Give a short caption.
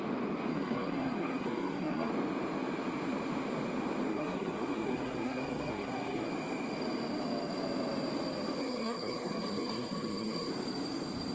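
Moscow Metro train running between stations, heard from inside the carriage.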